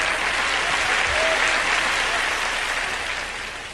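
Congregation applauding, dying away over the last second or so.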